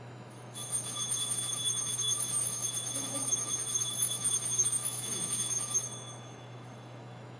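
Altar bells shaken in a continuous bright, high ringing for about five seconds during the elevation of the chalice, marking the consecration. The ringing stops and dies away near the end.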